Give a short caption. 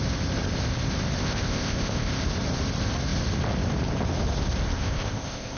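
Aluminium boat underway on a river.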